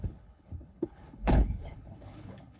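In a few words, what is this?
crow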